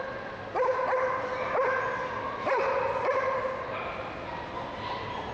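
A dog giving high yips about seven times, each drawn out into a held whine, with short gaps between.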